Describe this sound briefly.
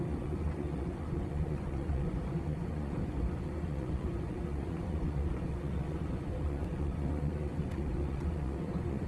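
Cabin noise of an Airbus A320 taxiing, heard from a window seat over the wing: the jet engines run at taxi power as a steady low rumble with a few steady hum tones and no change in pitch.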